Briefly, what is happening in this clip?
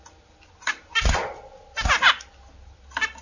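Zebra finches calling: about eight short, quick calls at irregular spacing, each a note sliding downward. Several of the calls come with a low thump.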